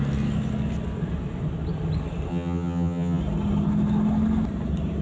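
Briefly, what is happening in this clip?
Car driving on a winding road, heard from inside the cabin: the engine runs steadily under a low rumble of road noise.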